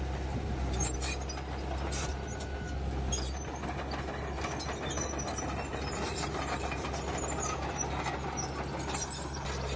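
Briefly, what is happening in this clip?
Crawler bulldozer working.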